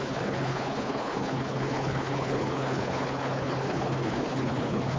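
Yellow RAF Sea King search-and-rescue helicopter flying low overhead: steady rotor and engine noise with a steady low hum, mixed with gusting wind rushing on the microphone.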